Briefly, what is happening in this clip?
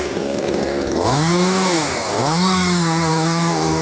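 ECHO CS-2511TES top-handle chainsaw's small two-stroke engine revving.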